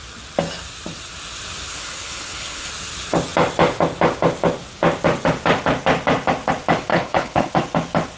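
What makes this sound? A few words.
cleaver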